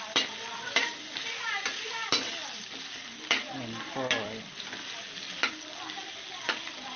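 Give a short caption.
Shrimp frying in garlic butter in a metal pan, a steady sizzle.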